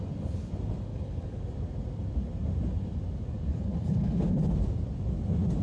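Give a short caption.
Running sound inside a JR Kyushu 813-series electric train's motor car at speed: rumble of wheels on rail with a steady whine from the inverter and traction motors.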